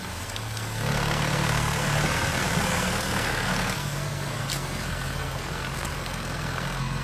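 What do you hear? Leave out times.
Farm tractor engine running as the tractor drives along.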